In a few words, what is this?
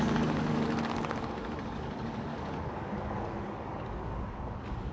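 tractor engine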